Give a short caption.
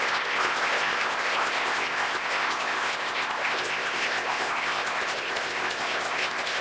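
Large audience applauding, a dense, steady ovation of many hands clapping.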